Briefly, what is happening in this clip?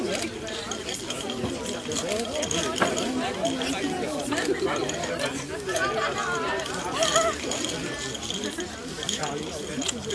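Background chatter of several people talking at once, with no single clear voice and a few sharp clicks.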